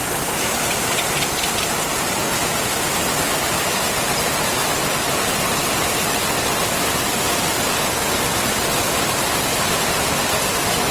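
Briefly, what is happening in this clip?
Threshing machine running steadily under load as sheaves of grain are fed into it, belt-driven from a steam traction engine. A loud, even mechanical noise with no distinct beat.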